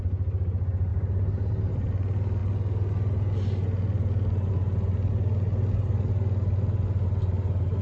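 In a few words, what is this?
vehicle engine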